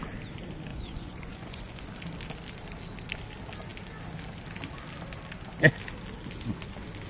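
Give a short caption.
Puppies scuffling on dry, clumpy soil and straw: faint crackling and scratching throughout.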